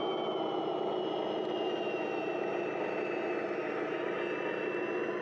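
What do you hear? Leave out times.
Electric drivetrain of a radio-controlled MAZ-537 8x8 truck model whining steadily as it pulls a loaded trailer slowly over gravel, with the hiss of its gears under the high motor whine.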